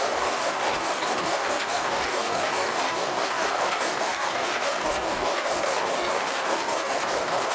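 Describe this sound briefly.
Flywheel chaff cutter (toka machine) running and chopping green fodder stalks: a steady, fast, even clatter of the blades cutting.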